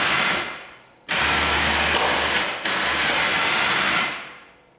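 Electric winch on a Polaris Ranger 6x6 running under load, winding in cable to lift a 72-inch KFI snowplow blade. It runs in two bursts: one that winds down about half a second in, and a longer one from just over a second in to about four seconds, with a brief hitch near the middle. Each burst stops sharply and then fades out as the motor spins down.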